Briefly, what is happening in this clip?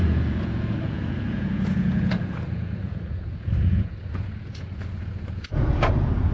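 Toyota LandCruiser 70 Series ute's engine pulling under load through soft beach sand with a boat trailer in tow, its tyres let down for traction.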